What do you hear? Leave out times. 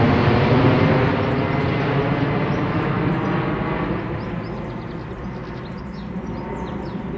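Twin-engine jet airliner flying low overhead.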